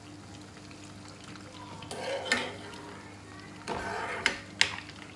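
Butter frothing and sizzling in a non-stick kadai in the last stage of clarifying into ghee, its milk solids settling as it turns clear. A steel slotted spoon stirs through it and scrapes the pan twice, about two and four seconds in, with sharp clinks.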